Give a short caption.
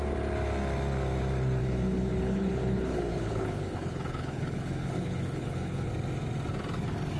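1951 Evinrude Fleetwin 7.5 hp two-cylinder two-stroke outboard running steadily at speed.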